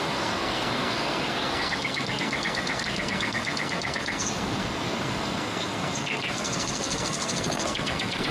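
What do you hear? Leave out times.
Forest ambience: birds and insects calling in short, rapid trills and chirps, one after another, over the steady rush of a stream.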